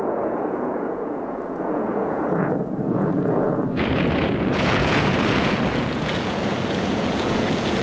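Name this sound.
rocket explosion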